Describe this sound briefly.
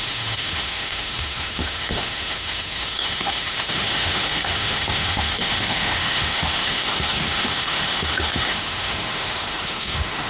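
Chopped onions sizzling in oil in a nonstick frying pan over medium heat, stirred with a wooden spatula that scrapes and taps against the pan.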